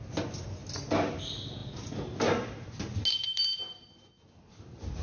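Hands handling a steel fuel tank while pushing foam through its pump opening: a series of knocks and scrapes, and about three seconds in a metal clink that rings briefly like a small bell.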